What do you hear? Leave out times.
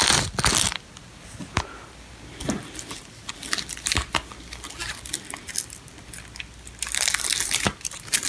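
Plastic shrink wrap being torn and crinkled off a Blu-ray case, with scattered small clicks of handling.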